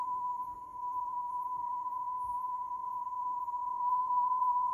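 A steady, pure sine-wave test tone played through a Modular Component Systems 3233 stereo receiver during its post-repair testing. The tone dips briefly about half a second in and gets louder about three and a half seconds in.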